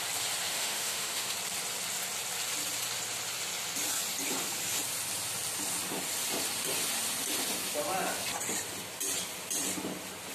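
Chickpeas frying and sizzling in a steel kadai while a metal spatula stirs them, a steady hiss. Near the end come a few sharp clinks of the spatula against the pan.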